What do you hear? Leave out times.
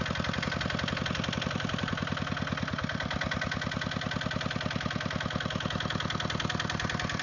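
Single-cylinder diesel engine of a Kubota two-wheel walking tractor running steadily, with a fast, even pulse of firing strokes.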